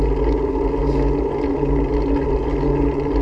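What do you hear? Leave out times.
Steady riding noise from a camera moving along a paved bike lane: wind buffeting the microphone, with a constant low hum underneath.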